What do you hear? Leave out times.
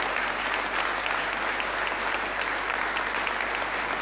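Audience applauding steadily in a hall.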